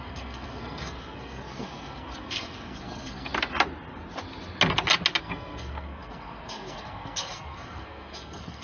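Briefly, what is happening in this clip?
Footsteps and a wooden garden gate being handled, over a steady low rumble.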